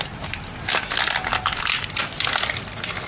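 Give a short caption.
A small clear plastic bag of parts crinkling and crackling irregularly as it is handled and opened by hand.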